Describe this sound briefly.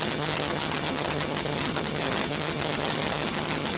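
Whitewater rapids rushing loudly and steadily over boulders in a river.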